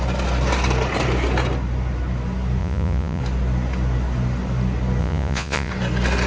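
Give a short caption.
MAN TGX truck's engine running with a steady low drone. A few sharp clicks and two longer stretches of rustling handling noise sound over it.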